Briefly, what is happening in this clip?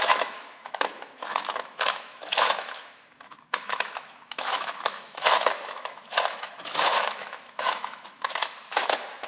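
Small metal carburetor parts clinking and rattling against each other and a metal parts box as a hand sifts through them: quick runs of clinks.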